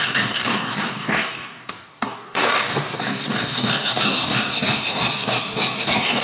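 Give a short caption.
Jeweller's piercing saw cutting 12k white gold sheet.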